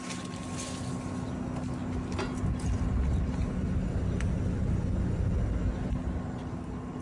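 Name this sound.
heat pump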